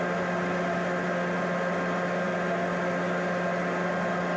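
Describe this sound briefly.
Steady machine drone: a low hum with several steady higher tones, unchanging throughout.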